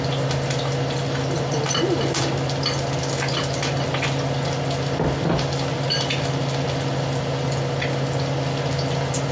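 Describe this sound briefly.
Bacon frying in butter in a skillet, sizzling with scattered small crackles over a steady low hum.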